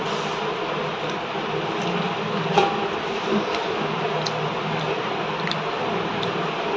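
Steady hiss with a low hum under it, with a light metallic clink about two and a half seconds in and a few faint ticks.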